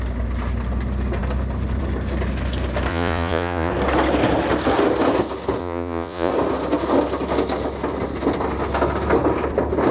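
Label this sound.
heavy machinery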